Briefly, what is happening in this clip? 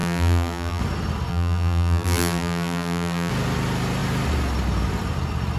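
Kohler KT735 24 hp V-twin lawn tractor engine running evenly, the way it should sound after new ignition coils, firing on both cylinders rather than one.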